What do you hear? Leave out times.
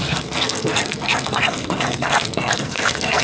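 Wooden spoon stirring thick flour-and-soybean-paste pancake batter in a stainless steel bowl: a quick, irregular run of wet slaps and scrapes against the metal.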